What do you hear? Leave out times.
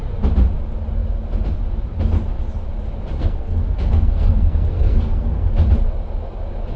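Interior running sound of the Akechi 10 diesel railcar: a steady low drone from its Nissan Diesel PE6HT03 engine under the floor, with wheel and rail noise and short, irregular clicks from the rail joints and track.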